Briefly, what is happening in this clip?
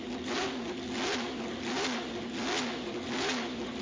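Ferrari 312PB's 3.0-litre flat-12 racing engine running at a held fast idle during warm-up.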